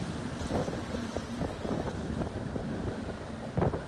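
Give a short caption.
Freight train cars rolling past: steel wheels rumbling on the rails with scattered sharp clicks. Tank cars pass first.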